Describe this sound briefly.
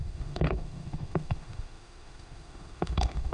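Underwater sound in a swimming pool: clusters of sharp clicks and knocks with gurgling over a low rumble.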